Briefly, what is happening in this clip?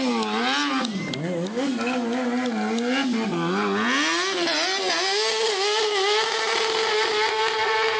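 Sport motorcycle engine revving hard.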